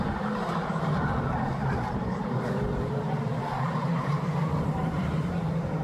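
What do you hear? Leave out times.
A pack of 2-litre National Saloon stock cars racing, many engines running hard together in a loud, continuous mix with no breaks.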